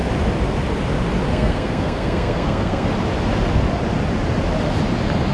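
Steady rush of a fast mountain stream tumbling over boulders into a pool.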